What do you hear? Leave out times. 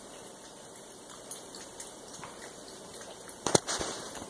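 Kitten lapping water from a bathtub floor, faint and wet.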